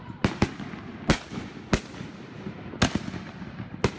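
Aerial fireworks bursting: six sharp bangs at uneven intervals, each trailing off in an echo.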